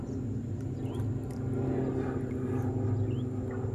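Steady low drone of an engine, slowly growing a little louder, with a few short high chirps over it.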